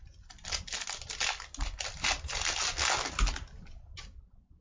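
Trading-card packs and cards being handled, a dense run of crinkles and sharp clicks lasting about three seconds, then a few scattered clicks.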